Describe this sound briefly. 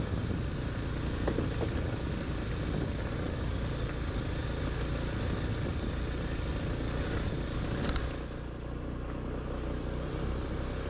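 Motorcycle riding along a rough dirt track: the engine runs steadily under a thick, even rumble of wind and road noise.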